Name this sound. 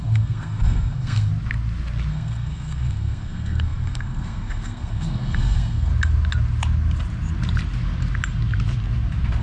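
brake caliper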